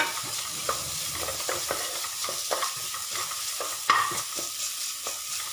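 Sliced onions and ginger-garlic paste sizzling in hot oil in a pressure cooker while a wooden spatula stirs them, scraping and knocking against the pot with irregular strokes. One sharper knock comes about three and a half seconds in.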